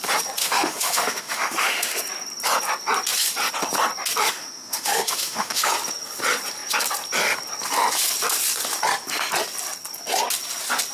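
A dog barking in short, irregular bursts, one or two a second, while play-fighting with a person's hand. A steady high cricket trill runs underneath.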